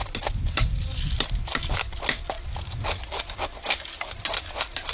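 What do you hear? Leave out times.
Fish being scaled on wooden chopping blocks with a knife and a hand scraper: many quick, irregular scraping strokes.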